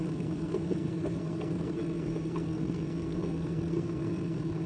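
Laser cutter running while it cuts clock parts from a sheet of 2 mm acrylic: a steady mechanical hum with a low drone and a few faint ticks.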